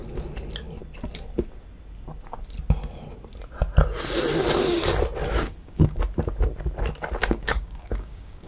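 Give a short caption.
Close-miked eating sounds: baby octopus in red pepper sauce bitten off a wooden skewer and chewed, wet and sticky, with many small clicks and smacks.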